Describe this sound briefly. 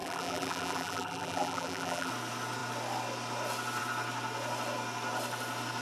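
Electric deli slicer's motor running with a steady hum as its blade slices tomatoes and pickles.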